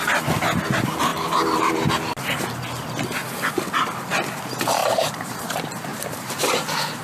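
Pit bull terrier panting quickly and hard while playing, with a few sudden louder scuffs and knocks in the second half, the loudest about four and a half seconds in.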